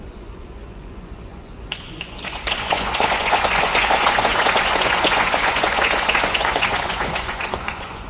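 Audience applauding. The clapping begins about two and a half seconds in, builds quickly and dies away near the end.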